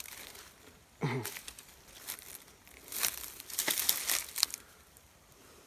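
Footsteps through dry brush and fallen branches: dry grass and twigs crackling and crunching underfoot, with a few sharp snaps scattered through the middle.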